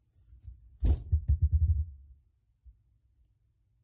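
Handling noise at a work table: a quick run of dull thumps and knocks about a second in, lasting about a second, from hands bumping the tabletop.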